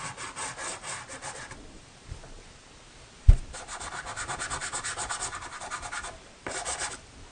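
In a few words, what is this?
chalk pastel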